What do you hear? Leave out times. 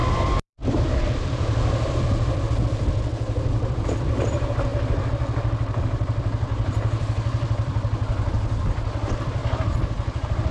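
Motorcycle engine running steadily at low speed, heard from on the bike as a low pulsing rumble.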